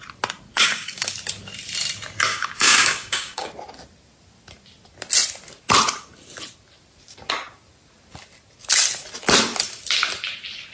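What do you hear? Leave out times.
Small plastic containers being handled, opened, tapped and shaken to empty glitter and sequins onto slime: irregular bursts of clicks, knocks and rattling with short silent pauses between.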